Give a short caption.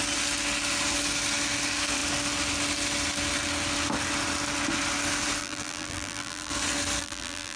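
Stir-fried glass noodles with seafood sizzling in a frying pan just taken off the heat, stirred and lifted with wooden chopsticks, with a few sharp clicks of the chopsticks against the pan. A steady low hum runs underneath.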